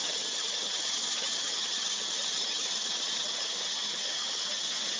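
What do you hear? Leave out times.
Steady high-pitched drone of an insect chorus, a continuous hiss with no change over the whole stretch.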